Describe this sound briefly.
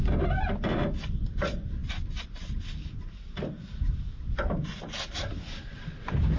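Outboard motor's steering swivel rubbing and creaking as it is swung back and forth while Inox lubricant is worked in to cure its squeak, with scattered knocks and clicks of handling.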